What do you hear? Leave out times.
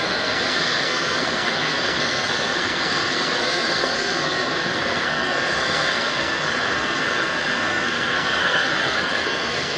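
Eurocopter EC135 P3 helicopter running on the ground with its main rotor turning: a steady turbine whine and rotor noise.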